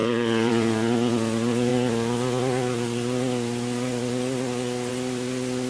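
Off-road race vehicle's engine going away down the desert course: a steady buzzing drone that wavers a little in pitch at first and fades gradually as it recedes.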